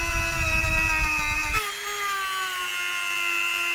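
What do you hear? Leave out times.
Small electric rotary tool spinning a brass wire wheel brush against the rusty toothed drive gear of a hand drill: a steady high motor whine that shifts in pitch a couple of times, with the rough scrubbing of the bristles on the metal coming and going.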